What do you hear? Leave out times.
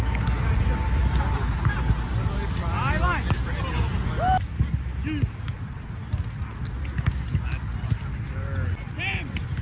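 Grass volleyball rally: sharp slaps of hands and forearms on the ball as players pass, set and hit, several times over.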